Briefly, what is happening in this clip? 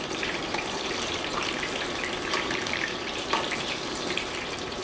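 Lumpiang Shanghai (pork spring rolls) frying in shallow oil in a pan: a steady crackling sizzle, with a few light clicks as metal tongs turn the rolls.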